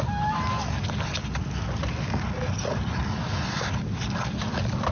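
A spatula stirring and scraping thick mung bean filling in a pan, with scattered clicks and knocks against the pan over a steady low hum.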